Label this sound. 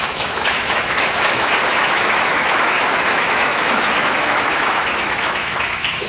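audience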